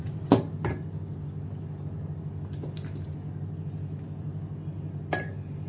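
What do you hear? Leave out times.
A metal ladle clinking against a stainless steel mixing bowl and glass jars as diced white radish cubes are scooped out and packed into the jars: about ten sharp, separate clinks at irregular intervals, over a steady low hum.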